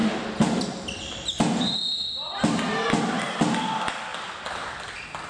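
Echoing sports-hall din during a handball game: sharp thuds repeat every half-second to a second under shouting voices, with a brief high squeak about halfway through.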